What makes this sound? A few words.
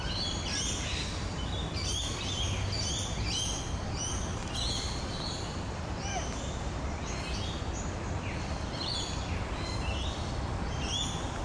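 bird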